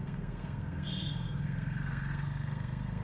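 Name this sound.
firecracker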